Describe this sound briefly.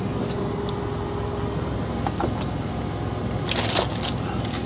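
Steady low hum of an idling truck engine.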